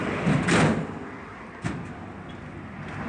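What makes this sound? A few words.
car engine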